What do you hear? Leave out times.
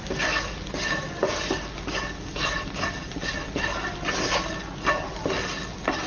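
Wooden spatula scraping and tossing diced boiled potatoes around a nonstick frying pan, with repeated short scrapes over a steady sizzle of frying oil.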